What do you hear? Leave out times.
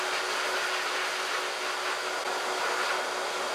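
High-velocity dog dryer blowing steadily through its hose nozzle: a constant rush of air with a faint steady hum, unchanging throughout.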